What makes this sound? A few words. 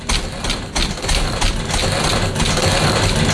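sound effects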